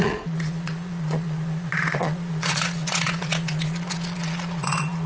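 Scattered crinkling, clicking and tapping from handling a resealable paper powder pouch and a plastic powder tub over a blender jar, in short irregular bursts. A steady low hum runs underneath from about half a second in.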